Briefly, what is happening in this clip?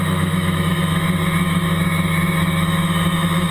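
Quadcopter's electric motors and propellers buzzing steadily, heard close up from the camera mounted on the craft.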